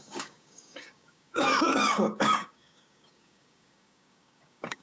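A man coughing, a quick run of three or four coughs about one and a half seconds in, followed a couple of seconds later by one short click.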